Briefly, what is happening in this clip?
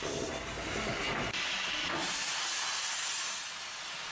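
Steam hissing steadily from two standing 0-4-0 saddle-tank steam locomotives, blowing off at the safety valves and escaping around the cylinders.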